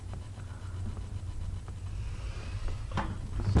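Handling noise of a recording device being carried: a steady low rumble with a few faint clicks, then louder knocks and bumps near the end as it is handled.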